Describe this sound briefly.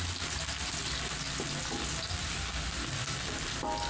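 Sliced shallots and garlic sautéing in hot oil in a wok, stirred with a wooden spatula.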